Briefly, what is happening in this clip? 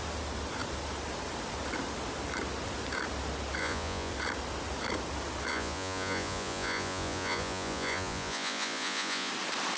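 Small hand saw cutting the ember notch into a sycamore bow-drill hearth board.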